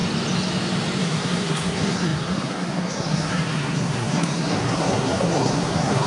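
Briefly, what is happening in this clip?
Outdoor ambience.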